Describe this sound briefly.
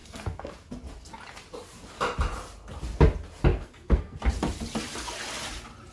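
Vegetables and a plastic bowl being handled at a kitchen sink: a run of knocks, clatters and rustles.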